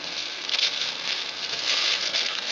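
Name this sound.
plastic bag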